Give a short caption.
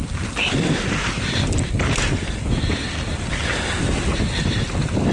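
Wind buffeting the microphone of a camera on a mountain bike descending fast, over the rumble of knobby tyres on a dry dirt trail, with frequent sharp knocks and rattles as the bike goes over bumps.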